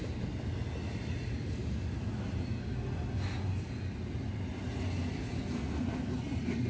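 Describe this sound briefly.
Double-stack intermodal freight train cars rolling past close by: a steady heavy rumble of steel wheels on rail.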